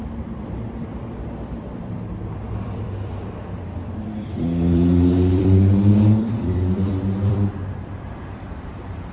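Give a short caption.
Diesel single-deck buses running at a junction against steady road traffic.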